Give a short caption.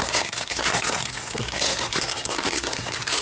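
Plastic packaging crinkling and rustling as it is opened and handled by hand.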